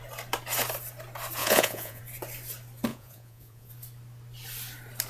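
Cardboard trading-card box and foil packs being handled: a few light knocks and taps with a stretch of rustling near the end, over a steady low hum.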